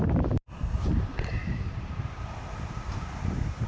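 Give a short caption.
Wind buffeting a small action-camera microphone in a storm, a heavy low rumble that swells and eases in gusts.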